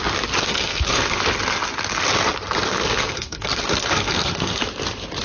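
Crinkly garment packaging rustling as a packed top is handled, in irregular bursts, loudest about two and two and a half seconds in.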